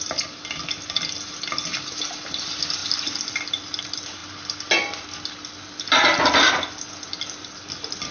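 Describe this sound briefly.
Mustard seeds and green chillies sizzling and crackling in hot oil in a kadai while a wooden spatula stirs and scrapes the pan: a tempering being cooked through.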